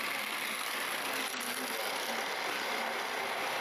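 Model railway train running past on the track: the steady whir of its motor and wheels on the rails.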